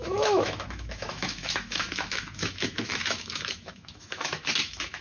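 Paper and plastic packaging crinkling and rustling as a hand gripper is unwrapped, in many quick irregular crackles. A brief vocal hum, rising then falling in pitch, about half a second in is the loudest sound.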